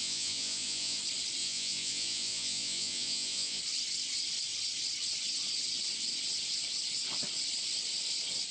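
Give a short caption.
Cicadas buzzing steadily and high-pitched.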